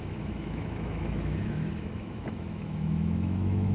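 Engines of slow-moving traffic in a jam, heard from inside a car, a low steady hum that swells louder near the end as a nearby engine pulls along.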